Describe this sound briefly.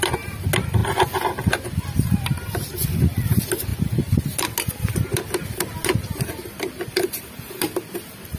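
Irregular small metal clicks and taps of pliers working a steel cotter pin at the pin joint of a tractor's brake actuator linkage.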